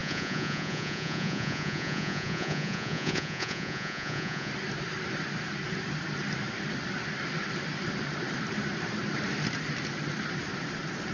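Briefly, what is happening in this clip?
Miniature railway train running along the track, heard from a passenger carriage: a steady rumble and clatter of wheels on the rails.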